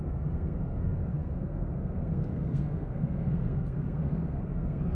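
Steady road and engine rumble inside the cabin of a truck driving along.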